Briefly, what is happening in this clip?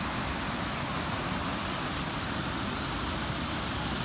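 Waterfall: white water rushing and splashing down over rock ledges, a steady, unbroken roar of noise.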